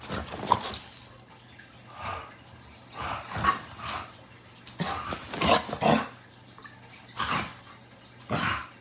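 A bulldog and a border collie play-fighting: short dog sounds and scuffling in separate bursts about a second apart.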